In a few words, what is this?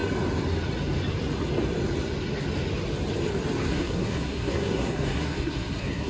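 passenger train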